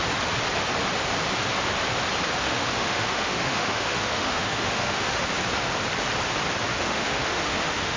Water falls, Plitvice Lakes, Croatia, Zoom H6